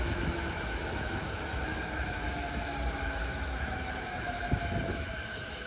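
Electric commuter train moving slowly past the platform: a low rumble with a motor whine that falls in pitch as it slows. A single sharp knock comes about four and a half seconds in.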